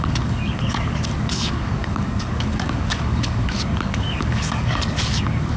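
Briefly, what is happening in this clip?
Tennis balls bouncing on a hard court and being struck with a racket during forehand practice.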